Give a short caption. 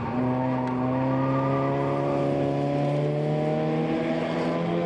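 Nissan B13's GA16 1.6-litre four-cylinder engine heard from inside the cabin, driven hard on track.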